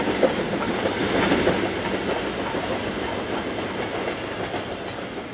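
Wagons of a steam-hauled goods train rolling past, their wheels clicking over the rail joints. The sound fades steadily away as the last wagons pass.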